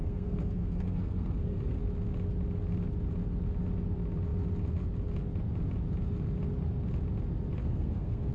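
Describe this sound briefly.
Airbus A319 heard from inside the cabin during the landing rollout: a steady low rumble of the wheels and airframe on the runway under the hum of the jet engines.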